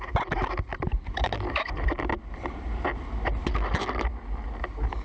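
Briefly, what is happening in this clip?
Wind buffeting the camera microphone in a steady low rumble while a windsurf board planes over choppy water.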